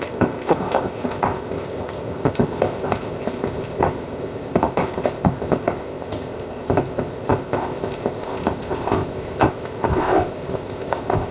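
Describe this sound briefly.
A gloved hand kneading crumbly cookie dough in a glass bowl: irregular taps and soft knocks against the glass as the dough is pressed and turned, with a few longer stretches of the dough rubbing and working, over a steady low hum.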